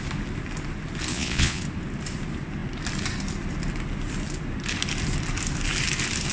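Plastic bag of coins being handled at a vending machine's collection tray: crinkling plastic and shifting coins, with a single knock about a second in and louder crinkling near the end.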